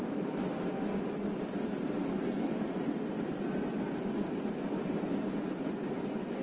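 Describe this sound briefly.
Steady drone of a city bus heard from inside the passenger cabin while it is under way.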